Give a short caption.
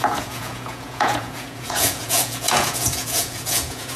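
Knife cutting carrots on a plastic cutting board.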